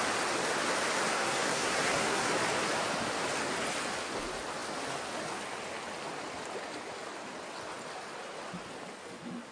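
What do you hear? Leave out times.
Sea surf breaking and washing over shoreline rocks close by.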